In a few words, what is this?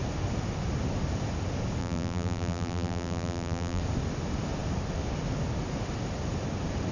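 waterfall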